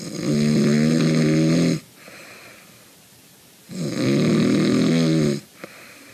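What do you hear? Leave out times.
A sleeping man snoring.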